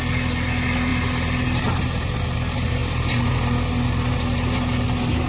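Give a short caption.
JCB 3DX backhoe loader's diesel engine running steadily under load while the backhoe digs.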